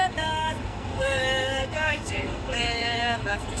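A female voice singing a wordless tune in held, stepping notes over the steady low rumble of a Mazda Bongo campervan's engine and road noise in the cab.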